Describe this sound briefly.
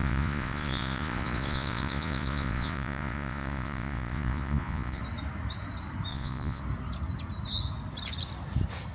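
Small songbirds singing.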